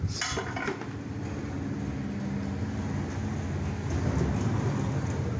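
An engine running with a steady low drone that grows slightly louder about four seconds in. A brief clatter of handled parts comes about half a second in.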